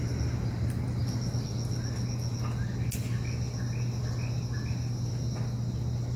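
Insect trill: a high, evenly pulsing tone that breaks off briefly about half a second in, over a steady low hum. A single sharp click sounds about three seconds in.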